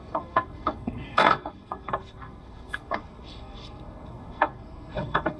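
Irregular light metallic clinks and knocks of a bolt and brace parts being handled and offered up to a threaded insert in the car's frame. The loudest knock comes about a second in, with a quick run of clicks near the end.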